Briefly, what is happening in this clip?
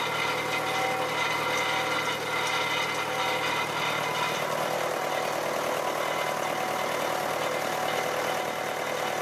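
Old tractor engine running steadily under way, heard from the driver's seat.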